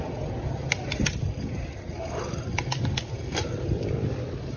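Gravel bike rolling on paved road at night: a steady low rumble of wind and road noise on the bike-mounted microphone, with a few sharp rattling clicks from the bike scattered through the middle.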